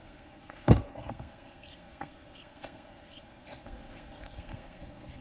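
A single sharp knock about a second in, followed by a few fainter clicks, over faint scattered bird chirps.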